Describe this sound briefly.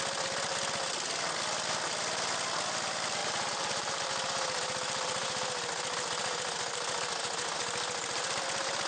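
Ride-on scale railroad speeder's small engine running steadily with a rapid, even chatter as it travels along the track.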